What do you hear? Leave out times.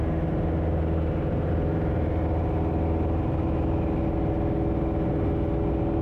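Piston engine and propeller of a two-seat, high-wing light aircraft, heard inside the cabin. It runs at low power while taxiing.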